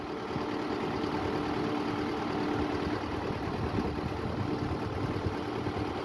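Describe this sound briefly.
Diesel engine of a trailer concrete pump running steadily.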